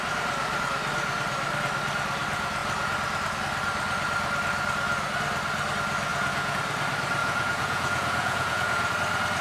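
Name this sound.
motorcycle engine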